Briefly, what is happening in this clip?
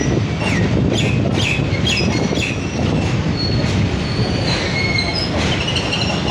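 Goods train wagons rolling past on the track: a steady rumble of steel wheels on rail, with short high wheel squeals.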